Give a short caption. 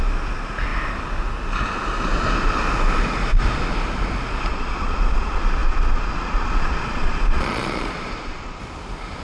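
Ocean surf breaking and washing up a sand beach, with wind buffeting the microphone.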